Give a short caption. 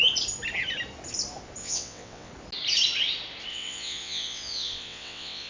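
Several birds chirping and calling: many short high chirps and whistles, several sliding down in pitch, coming in quick runs over a faint steady hiss.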